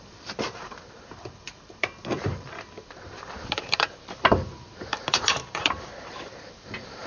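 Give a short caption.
Scattered metallic knocks and clanks from a semi truck's drive shaft, freed from its carrier bearing, being pushed back by hand.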